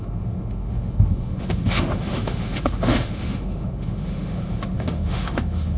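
A backpack zipper drawn in three short rasping strokes, about one and a half seconds in, about two and a half seconds in and near the end, over the low steady hum of a car cabin.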